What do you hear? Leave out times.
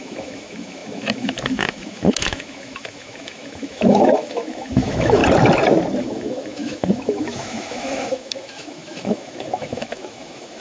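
Scuba diver's exhaled bubbles from the regulator, heard underwater.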